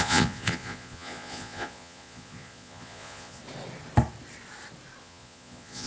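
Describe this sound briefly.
Kitchen knife sawing through mango flesh and scraping along the skin on a wooden cutting board, in repeated bursts of quick strokes.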